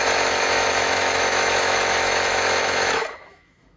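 Small 3-gallon portable electric air compressor running loud and steady as it fills its tank, then switched off about three seconds in.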